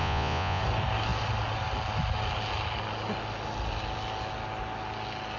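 Pickup truck engine running under load as it tows another truck through deep snow, a steady drone that slowly grows quieter.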